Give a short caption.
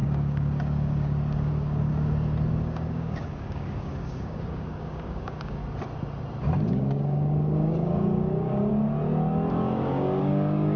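In-cabin sound of a 1998 Dodge Avenger's 2.5-litre V6 in a full-throttle run.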